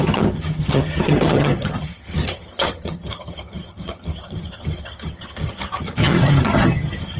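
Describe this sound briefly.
Scattered clicks and knocks of hands working around a Kubota BX compact tractor.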